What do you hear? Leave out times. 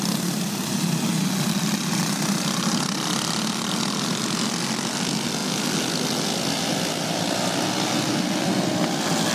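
A pack of racing karts with Briggs & Stratton Animal four-stroke engines running together around a dirt oval, a continuous high engine whine whose pitch wavers up and down as the karts pass through the turns.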